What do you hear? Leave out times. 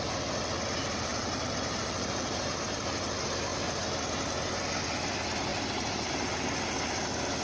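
Mini crawler-track combine harvester running steadily as it cuts and threshes rice, its engine and machinery making a dense, even mechanical noise.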